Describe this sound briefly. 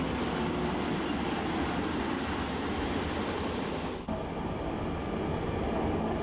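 A train running at a station platform, a steady rumble of wheels and running gear.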